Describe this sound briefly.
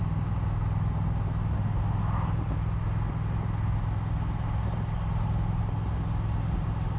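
Triumph motorcycle engine running steadily at road speed, heard from the rider's chest-mounted camera with wind noise over the microphone.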